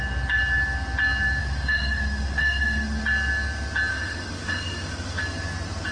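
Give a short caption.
A Canadian National GE diesel locomotive passes close by.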